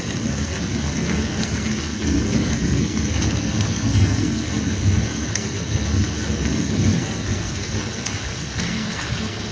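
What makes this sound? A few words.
thunderstorm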